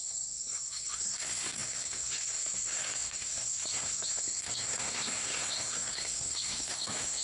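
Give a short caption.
Insects droning in one steady, high, unbroken tone.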